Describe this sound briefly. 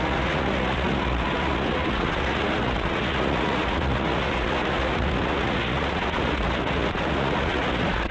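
Snowmobile engine running while riding, its pitch wavering up and down with the throttle, over a dense rushing noise. The recording is very loud and overdriven.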